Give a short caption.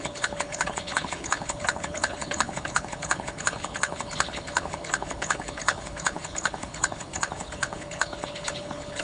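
Vacuum pump running.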